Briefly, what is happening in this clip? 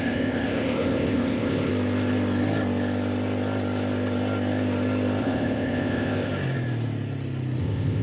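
ATV engine revving up and held at high revs while under way.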